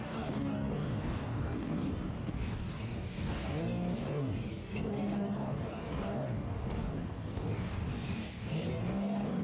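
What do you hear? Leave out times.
Sea-Doo Spark personal watercraft engines (three-cylinder Rotax) running hard in a race, the pitch rising and falling repeatedly as the throttle is worked, over wind and water noise.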